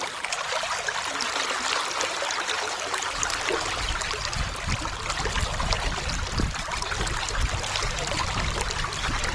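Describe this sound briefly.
Shallow river current flowing and rippling past, a steady rushing of water.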